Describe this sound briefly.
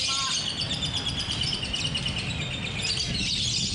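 Lovebird singing.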